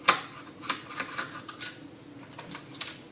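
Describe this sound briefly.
Small screwdriver taking screws out of a RigExpert AA-200 antenna analyzer: a run of irregular small clicks and ticks of metal on screws and the plastic case.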